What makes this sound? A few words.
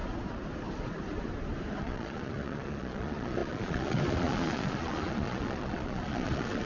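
surf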